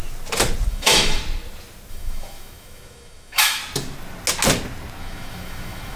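Heavy metal stairwell door being opened: its latch clacks and it knocks open about half a second in. About three seconds later come a few clunks as the door swings shut and latches.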